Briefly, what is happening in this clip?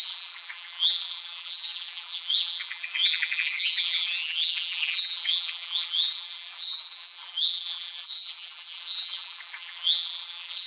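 A chorus of several birds chirping and singing: a continuous, overlapping run of short high-pitched chirps and quick sweeping notes.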